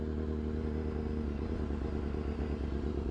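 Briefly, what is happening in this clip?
BMW S1000RR inline-four engine running as the motorcycle cruises at low speed in traffic. Its note is steady.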